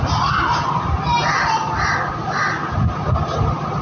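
A bird cawing about four times in quick succession, the calls roughly half a second apart, followed by two short low thumps.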